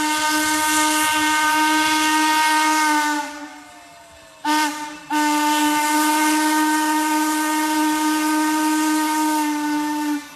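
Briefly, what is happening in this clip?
Steam whistle of Norfolk & Western No. 475 blowing four blasts, long, long, short, long: the grade crossing signal as the locomotive nears the road crossing.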